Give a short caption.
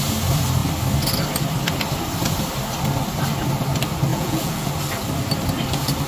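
Beef large intestine (daechang) and tripe (yang) sizzling on a wire grate over charcoal, with scattered small pops and the occasional click of metal tongs against the grate, over a steady low hum.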